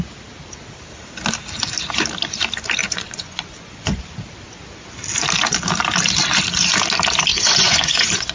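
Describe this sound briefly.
Glitter-coated slime being pulled, folded and squeezed by hand in a plastic tub.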